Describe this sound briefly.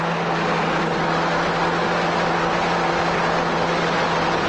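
Kawasaki SX-R 1500 stand-up jet ski's four-cylinder engine running under way.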